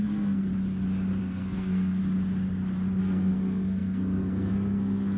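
Jet ski engine running at a steady cruising speed, a constant drone, with water rushing and spraying off the hull as it skims the sea.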